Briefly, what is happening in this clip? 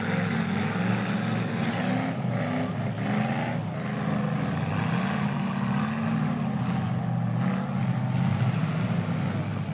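Demolition derby car engines revving hard, their pitch rising and falling again and again over a loud, continuous din.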